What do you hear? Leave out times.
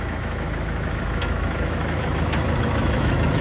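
Kubota MX5200's 54 hp diesel engine running steadily.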